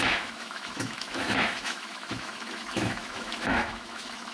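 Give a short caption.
Kitchen knife slicing green onions on a cutting board.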